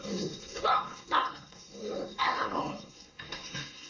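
Cavapoo puppy barking excitedly at the shower spray, several short yipping barks.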